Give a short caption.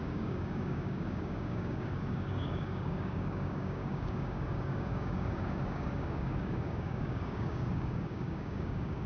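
Motorcycle riding in traffic: steady engine and road noise throughout.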